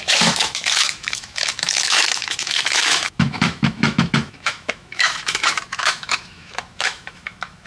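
Instant-camera film packaging being torn open and crinkled. About three seconds in, this gives way to a series of sharp plastic clicks and knocks as the film pack is loaded into the back of an instant camera.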